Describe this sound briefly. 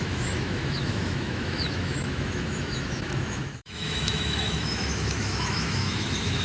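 Outdoor ambience of many small birds chirping, with short quick chirps and whistles scattered throughout, over a steady low rumble.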